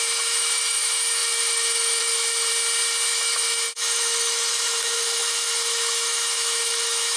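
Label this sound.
hiss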